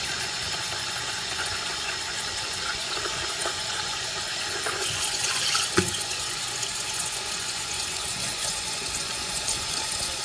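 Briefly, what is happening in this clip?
Tap running steadily into a sink, the stream splashing onto a silicone mould as the water level rises, with a few faint knocks.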